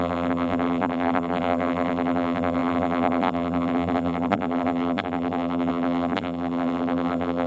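Miniature live-steam locomotive standing with a steady hiss and hum of steam, broken by a few short sharp metal knocks as the fire is stoked.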